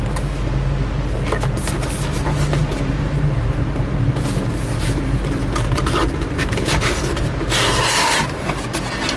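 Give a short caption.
Cardboard gaming-mouse packaging handled by hand.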